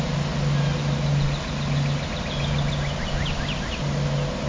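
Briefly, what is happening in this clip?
A vehicle engine running steadily with a low, slightly pulsing hum.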